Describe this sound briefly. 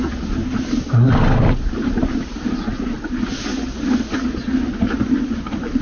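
Horses chewing and pulling at hay at a metal hay feeder, with a steady crunching and rustling.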